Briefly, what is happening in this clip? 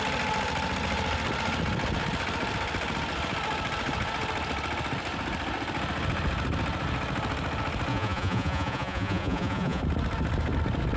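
Mahindra Yuvraj 215 mini tractor's single-cylinder diesel engine chugging under load as it drags its cage wheels through a flooded paddy field, with a steady whine over the engine beat.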